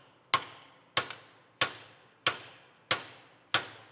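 Hammer striking a metal bushing driver to drive a clamshell bushing into a Toyota Tacoma's front differential housing: seven evenly paced metallic blows, about three every two seconds, each with a short ring.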